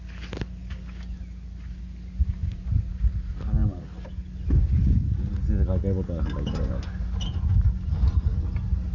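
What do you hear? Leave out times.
Low, indistinct voices of people working under a vehicle, with a few sharp clicks and knocks of hand work on the underbody, over a steady low rumble.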